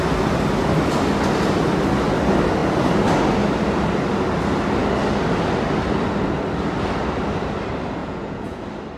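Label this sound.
subway train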